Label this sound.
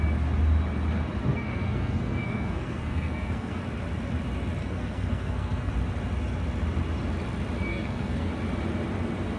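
truck engine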